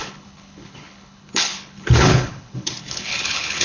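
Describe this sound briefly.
Crumpled brown paper rustling around an old General Electric rotary-dial telephone.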